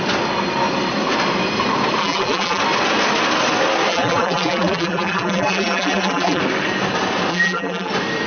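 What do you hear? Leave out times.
Freight wagons rolling slowly past, steel wheels rumbling and clanking over the rail.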